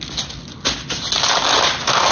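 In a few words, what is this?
parchment paper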